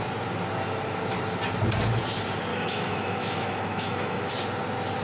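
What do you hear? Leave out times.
Oil heating in a nonstick frying pan on the stove, with scattered faint crackles over a steady background hum.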